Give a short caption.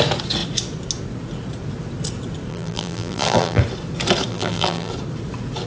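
Test-lead alligator clips clicking and rattling as they are handled and clipped onto a transformer's wire leads: scattered sharp clicks.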